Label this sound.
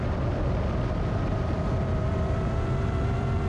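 rumble sound effect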